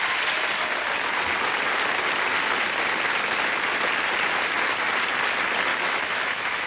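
Studio audience applauding, a steady clatter of many hands that eases off a little near the end.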